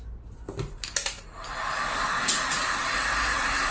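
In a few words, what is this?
heat gun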